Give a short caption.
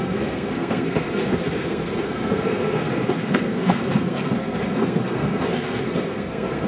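Diesel-hauled passenger train running along, heard from an open coach window: a steady rumble of wheels with clicks over rail joints and points, under a faint engine drone.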